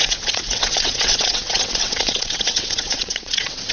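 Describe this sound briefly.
Hands kneading and squeezing a wet dough of wheat flour and moss in a plastic tub.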